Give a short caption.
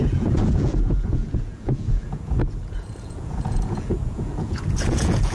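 Water splashing and knocking against a fishing kayak, with low wind rumble on the microphone.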